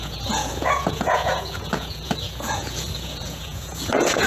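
Metal clicks and knocks of a pin spanner on an angle grinder's flange nut as it is worked loose to free a torn cutting disc, with a louder cluster of knocks and scraping near the end.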